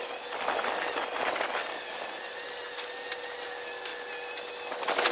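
Electric angle grinder with a diamond cutting disc running with a steady whine while the blade cuts into the edge of a concrete curb, a gritty grinding hiss that swells at the start and again near the end as the disc bites harder.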